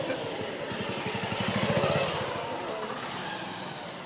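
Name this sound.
motorcycle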